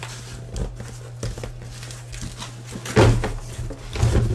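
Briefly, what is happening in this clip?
Cardboard shipping case being opened and the card boxes inside slid out and set down on a table: scraping and rustling cardboard with irregular knocks.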